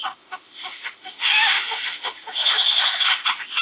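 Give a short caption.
King penguins calling: a run of rapidly pulsed calls in quick succession.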